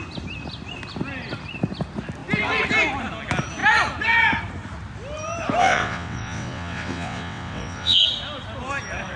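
Players' voices calling out across an open grass field in bursts, with birds chirping. A short, sharp high-pitched tone about eight seconds in is the loudest sound.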